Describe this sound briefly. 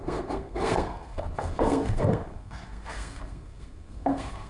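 Hands unpacking a boxed collectible: cardboard boxes sliding, rubbing and tapping.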